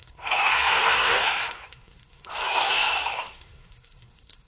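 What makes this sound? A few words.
voice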